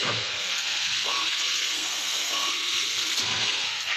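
Laser cutting machine cutting sheet metal: a loud, steady hiss of assist gas jetting from the cutting head's nozzle.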